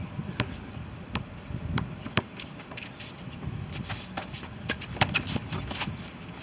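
A basketball bouncing on an outdoor concrete court, with sharp bounces a second or so apart at first that come quicker from about halfway through, mixed with players' shuffling and running footsteps.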